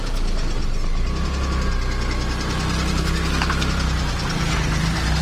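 Small car's engine idling, a steady low drone with a fast light ticking on top, heard from inside the cabin.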